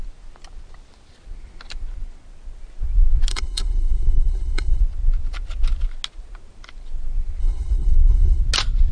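M1 Garand being loaded: light metallic clicks and rattles as an en-bloc clip of cartridges is handled and seated in the open receiver, then one loud sharp clack about eight and a half seconds in as the bolt runs forward to close the action. A low rumble of wind on the microphone comes and goes underneath.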